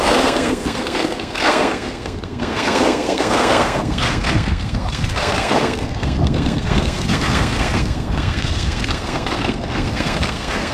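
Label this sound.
skis on snow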